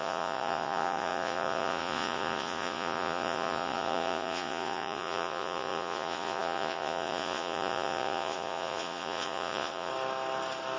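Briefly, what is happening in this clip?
Nogueira DPM 2 hammer mill, driven by an electric motor, running steadily while grinding dried cassava peel into meal. It makes several steady tones over a rushing noise as the peel is fed in by hand.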